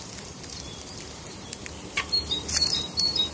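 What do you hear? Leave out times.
A small bird singing faintly in short, high chirps, in two spells.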